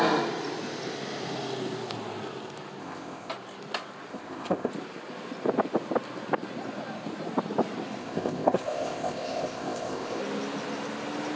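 Street traffic with car engines running, a scatter of sharp clicks through the middle, and a car engine's steady note growing louder over the last few seconds as a 2006 Pontiac GTO with its 6.0-litre V8 comes up alongside.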